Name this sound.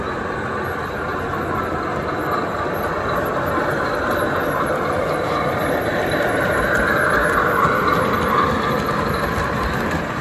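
model train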